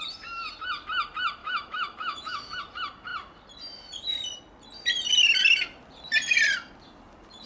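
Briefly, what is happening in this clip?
Juvenile gull calling.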